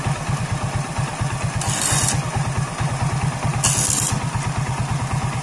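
Electric arc welding on a motorcycle's steel frame: short bursts of arc crackle and hiss, about every two seconds, over a steady low rhythmic drone of a running motor.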